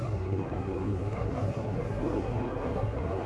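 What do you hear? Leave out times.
MTR M-Train electric metro car running, heard from inside the car: a steady rumble of wheels on the track, with a faint whine that rises slowly in pitch.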